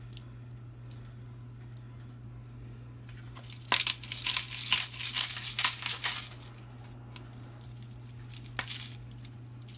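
Pepper mill grinding: a run of dry, crunchy crackling lasting about two and a half seconds from about three and a half seconds in, with a few single clicks around it. A steady low hum sits underneath.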